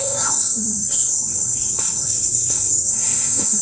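A steady, high-pitched drone of insects in the riverside vegetation, the loudest sound throughout, with a short spoken word at the start and a couple of faint clicks in the middle.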